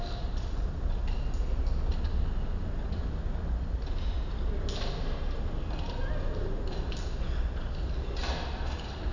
Frappant. Parkdeck 1. Stockwerk. 31.10.2009 - Große Bergstraße/Möbelhaus Moorfleet
Parkhaus Frappant 1.Stock 9
Hamburg, Germany